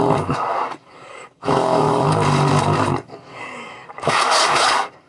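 Trumpet blown with very low, rough buzzing notes that sound like a tuba or sousaphone, in three blasts, the last one shorter.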